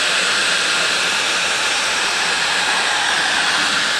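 Electric heat gun running steadily: a constant rush of blown hot air with a faint whine, shrinking heat-shrink tubing over a solar panel connector.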